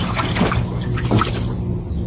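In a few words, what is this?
mink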